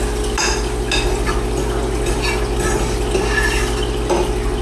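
A spoon stirring chicken taco meat in a frying pan, scraping and knocking against the pan, with two sharper clinks about half a second in and near the end. A steady low hum runs underneath.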